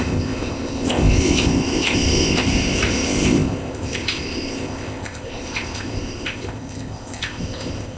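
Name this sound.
eating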